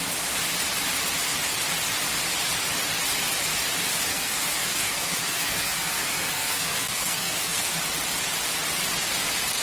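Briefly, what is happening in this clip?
Steady rain, an even hiss of countless drops that neither builds nor eases.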